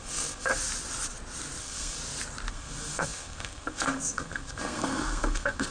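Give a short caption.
Card stock rustling with scattered light taps as hands press and smooth a paper aperture frame down onto a woven paper background.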